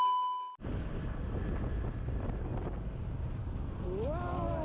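A single loud, bright bell-like ding that rings and fades for about a second before cutting off sharply, followed by a steady low rumble of wind on the microphone and street traffic. A man exclaims "Wow!" near the end.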